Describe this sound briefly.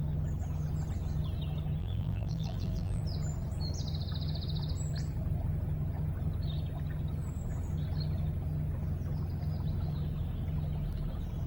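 Songbirds calling and singing in a swamp forest.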